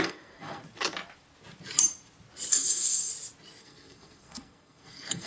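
A short hiss of air pushed out of the model steam engine's cylinder as the crankshaft is turned over by hand, about three seconds in. The hiss is the cylinder making compression with no gaskets fitted. Light metal clinks come before and after it.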